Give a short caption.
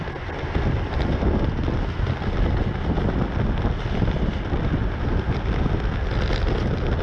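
Steady, loud wind buffeting the microphone of a camera on a road bike riding in a racing group at about 26 mph.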